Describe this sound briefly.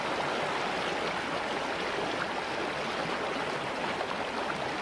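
Stream or brook running steadily, an even, unbroken babble of water.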